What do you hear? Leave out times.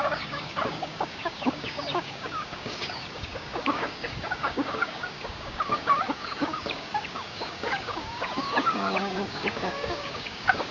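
A flock of chickens clucking, with a steady stream of quick high chirps.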